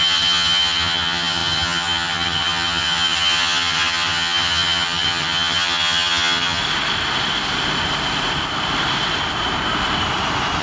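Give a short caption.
F/A-18 Hornet jet engines running on the ground, a steady loud rush with a high-pitched whine.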